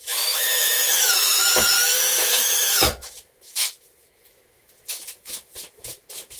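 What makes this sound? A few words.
drill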